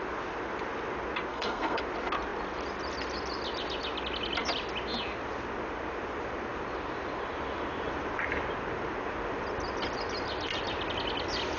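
Steady outdoor background noise with two short, rapid high chirping trills and a handful of sharp clicks.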